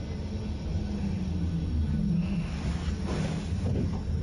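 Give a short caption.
KONE elevator car travelling in its shaft: a steady low rumble and hum of the ride.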